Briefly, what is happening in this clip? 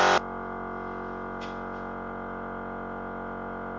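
Four back-to-back recordings of electric air compressors running steadily, cut sharply from one to the next, each quieter than the last. They are a very noisy old compressor and a quieter new one, each heard in the open and inside a sound-insulated enclosure.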